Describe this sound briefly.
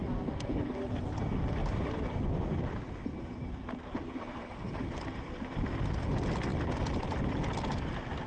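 Mountain bike rattling and rumbling over a rough dirt trail at speed.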